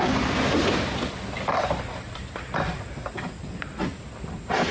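Oil palm egrek (pole-mounted harvesting sickle) cutting at a palm frond high in the crown: five sharp cracks, about a second apart, as the blade is pulled into the frond base.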